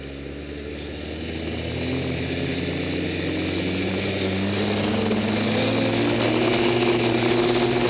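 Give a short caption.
Snowmobile engine accelerating.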